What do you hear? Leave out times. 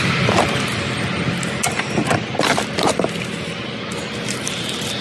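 Handling coiled security-camera video cables and their plastic and metal plugs in a cardboard box: a string of sharp clicks and clacks with some rustling.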